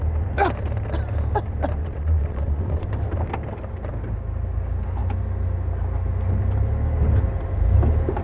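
Safari vehicle driving over rough bush track: a steady low engine and road rumble with scattered knocks and rattles, dying down near the end.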